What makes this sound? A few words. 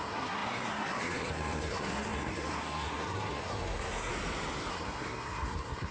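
engine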